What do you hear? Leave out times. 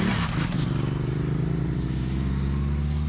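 A motor vehicle engine running close by.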